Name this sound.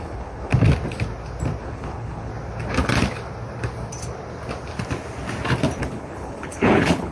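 knocks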